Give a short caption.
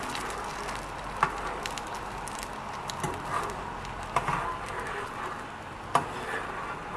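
Beaten eggs sizzling in a frying pan while a fork stirs and scrambles them, with frequent small scrapes and taps of the fork against the pan.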